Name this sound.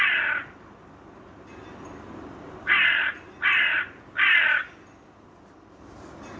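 crow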